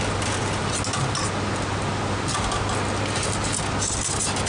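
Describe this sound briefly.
Thin craft wire being wrapped by hand in loose coils around a wire pendant frame: faint, scattered clicks and ticks of the wire brushing and snapping against itself at irregular moments.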